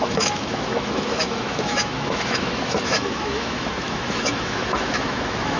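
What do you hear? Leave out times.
Kitchen knife chopping cooked pig liver and lung on a wooden cutting board.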